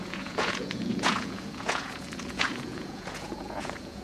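Footsteps of someone walking along a garden path: about four steps, roughly two-thirds of a second apart, then they die away near the end as the walker stops.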